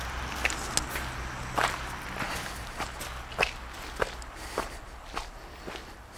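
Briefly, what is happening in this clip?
High-heeled shoes walking.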